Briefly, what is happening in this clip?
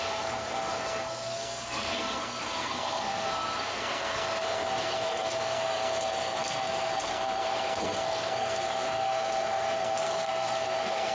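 Hart upright vacuum cleaner running on its hose wand: a steady high whine over rushing air, with scattered ticks as small debris is sucked up the hose.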